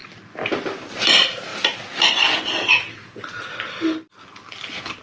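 Knife and fork scraping and clinking against a plate while cutting through a burger, with one sharp clink about a second in.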